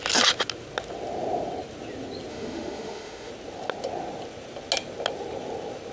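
A handful of scattered sharp clicks and knocks as a DSLR camera is released from a steadicam's quick-release plate and slid off it by hand.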